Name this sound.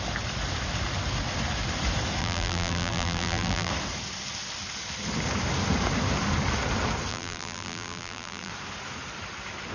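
fountain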